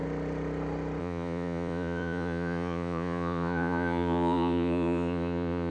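Genmax GM7250 inverter generator's 312 cc four-stroke OHV engine running steadily at full output while powering a 5-ton air conditioner. It is not straining; it sounds like it's running real good.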